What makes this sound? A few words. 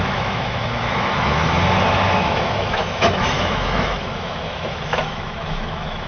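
diesel engine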